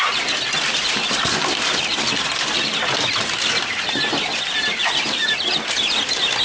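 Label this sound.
quail chicks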